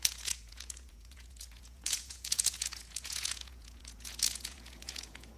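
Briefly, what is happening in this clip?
A string of Christmas tree lights being handled and strung on a tree: irregular clicking, rattling and crinkling of the bulbs and wire, coming in busy flurries with short pauses between.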